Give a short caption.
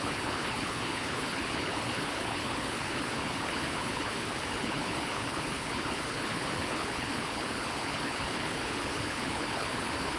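Heavy rain pouring down in a steady, unbroken wash.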